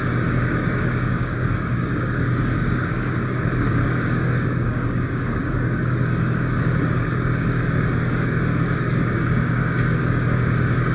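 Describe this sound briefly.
Fire engine running steadily at the scene, a constant engine-and-pump hum with no change in pitch, while a hose line flows.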